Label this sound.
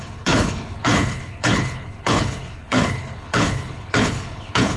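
thumps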